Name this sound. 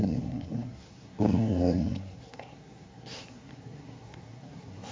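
dog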